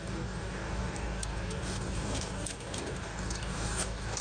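A few light clicks and taps of hand tools and engine parts being handled under the bonnet, over a steady low hum.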